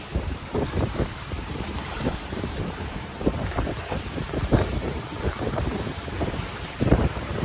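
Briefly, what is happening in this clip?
Strong wind buffeting the microphone aboard a sailing yacht in rough sea, coming in irregular gusts, with waves rushing along the hull.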